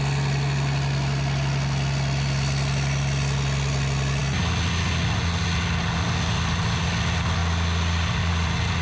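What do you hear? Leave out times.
International Harvester 1420 combine's straight-piped diesel engine with an aftermarket turbo, running shortly after a cold start.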